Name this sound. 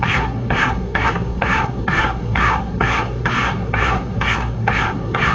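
file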